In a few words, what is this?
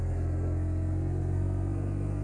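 motorcycle engine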